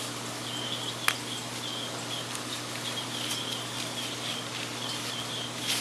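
Near-quiet room tone with a steady low hum and faint high chirps coming and going, one small click about a second in, and light rustling near the end.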